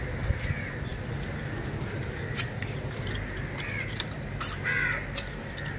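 Crows cawing a few times, with short wet clicks and smacks of hard lollipops being sucked.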